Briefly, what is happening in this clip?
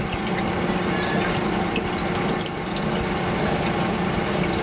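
Saltwater reef aquarium's circulating water running steadily, with a pump's steady hum underneath.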